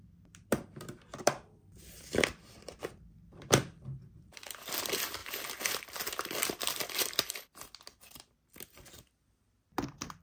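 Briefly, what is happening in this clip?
Paper templates and plastic sleeve packaging being handled, rustling and crinkling.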